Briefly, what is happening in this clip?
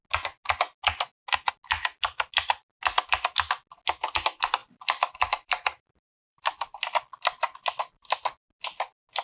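Fast, continuous typing on a K-Type mechanical keyboard with Kailh BOX Navy clicky switches and SA Pulse keycaps.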